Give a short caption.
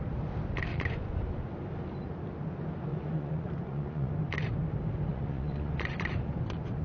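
Distant low rumble of a diesel work train led by a KLW SE15B locomotive crossing a stone arch bridge.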